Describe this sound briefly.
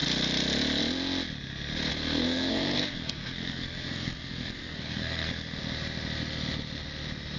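Off-road motorcycle engine running as the bike is ridden, revving up and easing off.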